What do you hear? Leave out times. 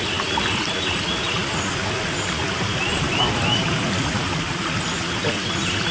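Steady rush of running water, with short high chirps, in pairs and threes, from a small bird several times.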